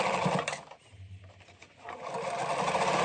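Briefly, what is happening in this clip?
Electric sewing machine stitching a seam in two runs.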